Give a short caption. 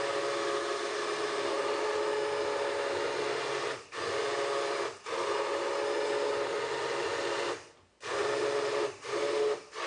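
White hand-held immersion blender running in a pot of thick pumpkin soup, a steady motor whine that stops briefly several times and starts again as it is switched off and on while puréeing.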